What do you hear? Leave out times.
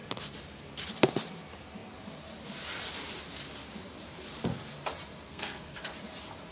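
Scattered light clicks and knocks of objects being handled, quiet, with no drill motor running.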